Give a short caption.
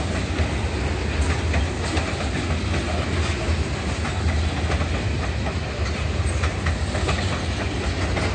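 Freight cars of a mixed freight train (covered hoppers and tank cars) rolling steadily past: a continuous rumble of steel wheels on rail, with a clickety-clack of wheels over rail joints.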